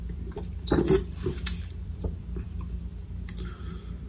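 A person gulping a drink from a can: a few swallows and wet mouth clicks, the loudest about a second in, over a low steady hum.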